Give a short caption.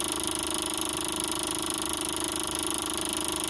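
Super 8 film projector running: a steady, unchanging mechanical whir and hum.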